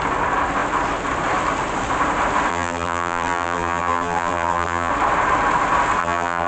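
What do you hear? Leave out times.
Thick-cut maple bacon sizzling and spattering on a hot Blackstone flat-top griddle: a steady, dense crackle.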